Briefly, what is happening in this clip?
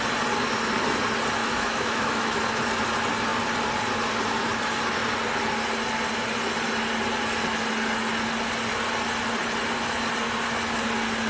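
Idealife electric food processor (chopper) motor running steadily, grinding raw beef with coarse salt and garlic into smooth, binding bakso paste.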